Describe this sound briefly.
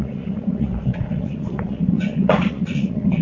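Steady low background rumble with scattered sharp knocks and clatter of kitchen work, such as knife and utensils on wood and steel.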